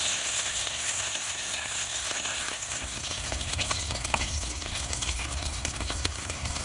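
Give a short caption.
Whole croaker fish frying in hot oil in a shallow pan: a steady sizzle with many small pops.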